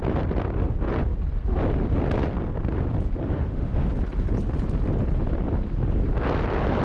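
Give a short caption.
Wind buffeting the action camera's microphone as a mountain bike descends a dry dirt and loose-rock trail at speed, under frequent knocks and rattles from the bike and tyres over the rough ground.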